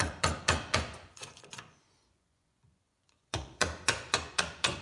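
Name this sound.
power tool, chisel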